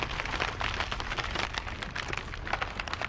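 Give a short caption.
Dense crackling and crumbling, like dry matter breaking apart, over a low rumble.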